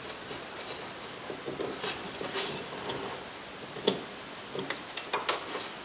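Phillips screwdriver backing a screw out of the plastic door-handle trim on a car's interior door panel: faint scraping and ticking, with a few louder clicks past the middle.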